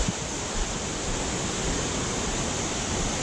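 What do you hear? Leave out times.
Waterfall and the rocky stream below it, rushing water making a loud, even wash of noise that holds steady.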